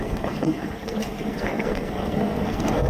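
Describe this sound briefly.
Mountain bike rolling over a dirt trail: a steady rumble of tyres and rattling bike.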